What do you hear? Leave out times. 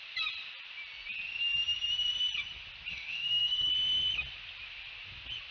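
Bald eaglet begging for food: a run of about six long, thin whistled calls, each slightly rising in pitch.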